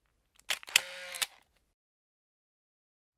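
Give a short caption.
Camera shutters clicking.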